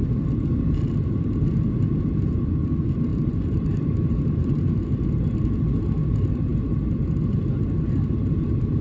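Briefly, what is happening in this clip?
Cabin noise of a Boeing 737-900 taxiing on its CFM56 turbofans at low power: a steady low rumble with a thin, steady whine above it.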